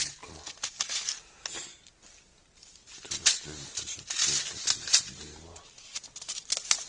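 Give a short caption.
Seed packets rustling and crinkling as they are picked up, flipped and shuffled in the hand, with short bursts of a man's speech in between.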